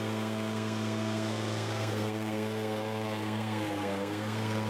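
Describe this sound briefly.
DeWalt FlexVolt cordless push mower running under load, its electric motor and blade making a steady whirring hum.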